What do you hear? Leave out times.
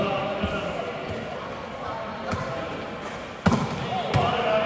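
Volleyballs being hit and bouncing on a hard court floor: repeated sharp slaps and thuds at irregular intervals, over indistinct voices of players.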